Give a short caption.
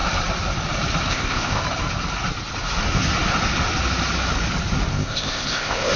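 Diesel engine of a heavily loaded multi-axle goods truck running steadily as the truck crawls slowly uphill past close by.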